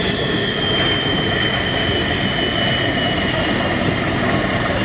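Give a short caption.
A small narrow-gauge diesel locomotive and its short train of wagons moving slowly round curved track, with a steady low running rumble.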